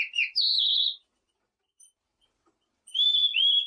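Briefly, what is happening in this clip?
Songbird known in Indonesia as selendang biru singing.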